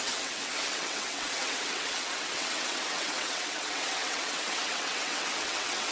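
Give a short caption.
Several O scale Lionel and Williams electric toy trains running at once on tubular tinplate track: a loud, steady, even noise of wheels and motors on the metal rails.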